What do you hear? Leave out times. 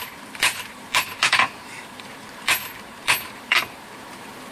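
Hand hammer striking hot steel held on an anvil.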